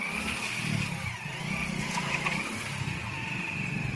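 Motorcycle engine running at low speed while the bike is ridden over rocks and a muddy rut, the throttle rising and falling unevenly.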